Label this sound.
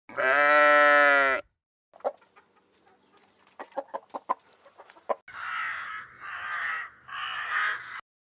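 rooster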